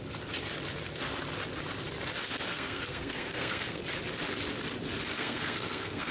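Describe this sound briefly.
A bag being squeezed and kneaded by hand with wet bannock dough inside, giving a continuous run of small rapid crackles and rustles.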